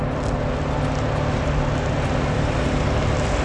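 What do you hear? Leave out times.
Massey Ferguson 3060 tractor's diesel engine running steadily while pulling a harrow through the soil, growing louder as the tractor draws near and passes close.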